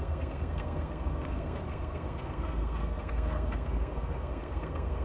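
Steady low hum of a car idling, heard inside its cabin, with faint chewing of french fries.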